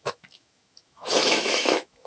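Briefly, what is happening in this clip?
Close-miked mouth sounds of someone eating ramyeon: a run of quick wet chewing clicks.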